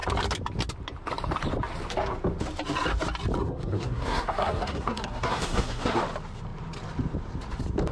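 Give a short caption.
Aluminum cans, plastic bottles and cartons clattering and rattling against each other and the plastic walls of a recycling bin as a gloved hand rummages through them, with wind buffeting the microphone.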